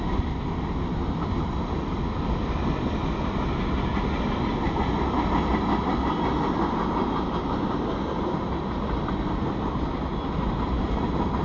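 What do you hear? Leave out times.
Freight train cars rolling through a grade crossing: a loud, steady rumble and rattle of wheels on the rails with clickety-clack over the rail joints.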